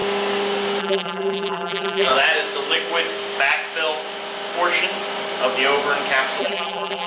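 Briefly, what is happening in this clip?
Schaefer Technologies LF-10 semi-automatic capsule liquid filler running a liquid backfill: a steady electric hum from its positive displacement pump and turntable drive, with faint regular ticks.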